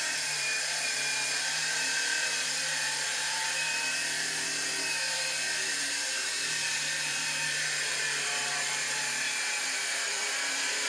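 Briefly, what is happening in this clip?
Parkside PHKSA 20 A2 cordless circular saw cutting through wood under load: a steady, loud motor whine and blade noise whose pitch wavers slightly as the cut is fed.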